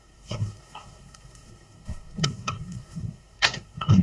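A quiet stretch broken by a few faint, brief noises: short clicks or breaths, and a low murmur about halfway through.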